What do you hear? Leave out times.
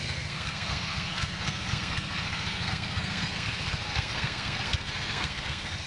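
Sawmill band saw running and cutting through a log: a steady low throbbing drone from the machine, with the hiss of the blade in the wood.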